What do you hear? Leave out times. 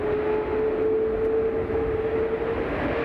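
Boeing 777-200ER's Rolls-Royce Trent 892 turbofan engines on the takeoff run: a steady jet roar with an engine tone rising slowly in pitch as thrust builds.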